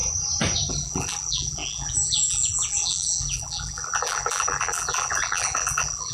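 Outdoor daytime ambience: insects keep up a steady high-pitched trill, birds chirp briefly, and light clicks and taps come from cups and utensils being handled at a small table while coffee is made.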